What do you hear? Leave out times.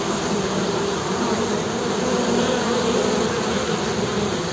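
Honeybees humming steadily as they fly in and out at a hive entrance.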